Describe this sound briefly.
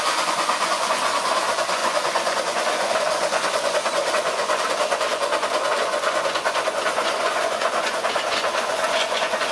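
Narrow-gauge steam locomotive hissing steam as it hauls a train of carriages past, with wheel clicks over the rail joints.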